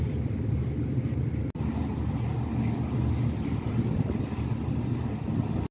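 Steady low rumble of a ferry's engines with wind on the microphone, heard from the open deck. It drops out for an instant about one and a half seconds in and cuts off suddenly near the end.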